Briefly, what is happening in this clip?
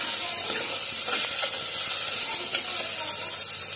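Chicken pieces and vegetables sizzling in hot oil in a stainless steel pressure cooker, with a spatula scraping and stirring them against the pan.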